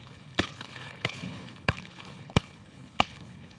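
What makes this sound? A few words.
hoe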